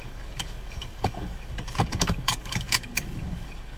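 Inside a car cabin: a steady low hum from the car, with a string of irregular small clicks and taps.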